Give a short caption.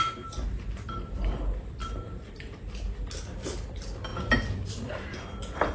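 Spoons and chopsticks clinking against ceramic bowls while eating, in irregular sharp clicks, some leaving a short ringing tone.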